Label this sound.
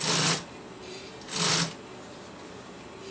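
sewing machine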